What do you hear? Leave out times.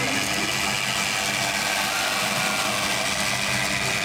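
HG-1325 CNC router running, its spindle turning a long end mill through a polyfoam block: a steady machine drone, with a lower tone that glides up and down now and then.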